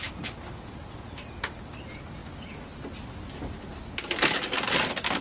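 Plastic and metal parts inside a 2016 Toyota Camry door clicking and rattling as the door handle mechanism is worked by hand: a few separate clicks at first, then about a second of rapid rattling clicks near the end.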